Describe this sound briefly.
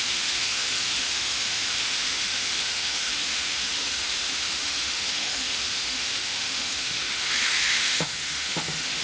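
Vinegar-soaked sliced red onions sizzling steadily in hot oil in a frying pan, with a few light knocks against the pan.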